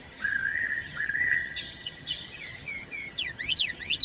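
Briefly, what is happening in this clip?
Fairy pitta calling.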